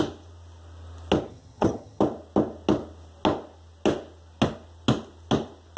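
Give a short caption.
A mallet knocking a metal tack strip through upholstery fabric into the back of a sofa.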